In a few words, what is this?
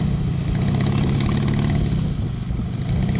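aircraft engine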